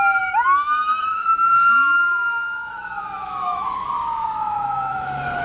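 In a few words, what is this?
siren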